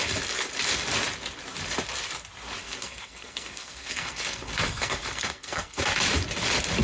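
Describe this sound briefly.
Large clear plastic bag crinkling and rustling as it is handled around a big boxed figure.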